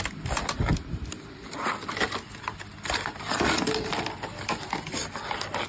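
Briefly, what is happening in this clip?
Clear plastic blister pack and cardboard backing being handled and opened: irregular crackles, rustles and sharp clicks.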